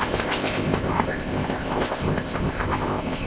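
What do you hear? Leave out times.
Express passenger train running at speed, heard from an open carriage window: a steady rumble of the train mixed with wind buffeting the microphone.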